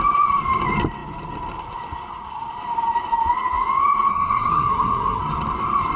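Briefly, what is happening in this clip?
Hydrofoil whistle, the high singing tone of a kitefoil board's foil cutting through the water, wavering up and down in pitch throughout, over wind buffeting on the microphone.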